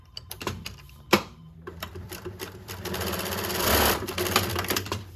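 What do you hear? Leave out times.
New-Tech GC-8752-04 twin-needle split-bar industrial lockstitch sewing machine with a direct-drive motor, stitching denim in short runs with pauses between them.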